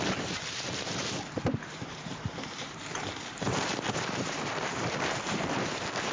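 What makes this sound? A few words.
packaging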